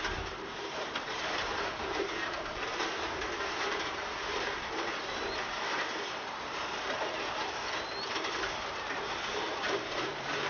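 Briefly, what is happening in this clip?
Vintage steam traction engine running as it drives slowly over gravel: a steady mechanical sound of the engine and its running gear, with steam escaping near the front wheels.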